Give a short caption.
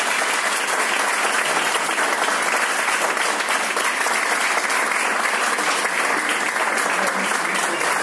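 Small audience applauding steadily, a dense even clapping.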